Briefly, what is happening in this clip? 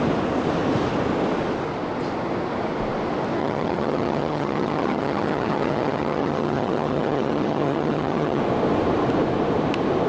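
Steady rushing outdoor noise.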